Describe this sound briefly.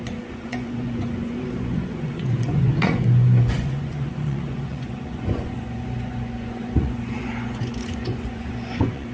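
Scattered metallic clicks and clanks of hand tools, a ratchet and a flywheel holder, working on the nut of a scooter engine's magneto flywheel, over a steady low hum.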